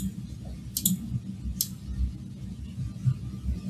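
A few faint, sharp clicks from a computer mouse being handled, a quick pair about a second in, over a low rumble.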